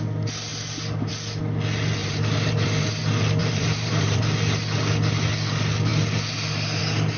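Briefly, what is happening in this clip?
Wooden dal masher churning thick cooked lentils in a large aluminium pot, a continuous wet swishing and rubbing, with a steady low hum underneath.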